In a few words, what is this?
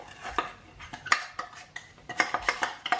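grinder jar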